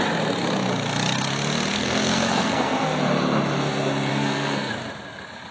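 Arctic Cat TRV 650 H1 ATV's single-cylinder engine revving up under throttle, then running at steady revs for several seconds before easing off near the end.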